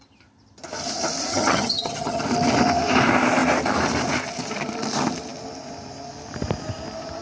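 Electric bike with a 3 kW Cromotor rear hub motor pulling away hard on loose gravel. About a second in, a loud rush of crunching, scattering gravel from the rear tyre begins, with a steady whine from the motor. It fades over the last few seconds as the bike rides off.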